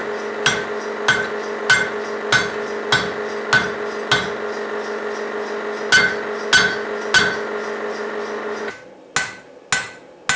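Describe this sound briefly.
Hand hammer striking a red-hot steel axe head in steady, regular blows.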